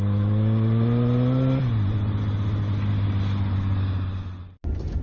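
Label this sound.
motorcycle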